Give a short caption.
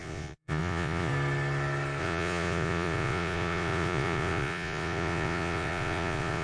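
Motorboat engine running at a steady, constant speed, an even drone.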